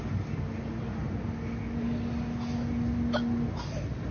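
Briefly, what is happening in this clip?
Electric commuter train running, heard from inside a passenger car.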